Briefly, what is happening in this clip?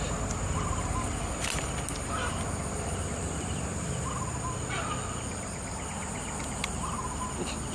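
A bamboo fish trap being handled.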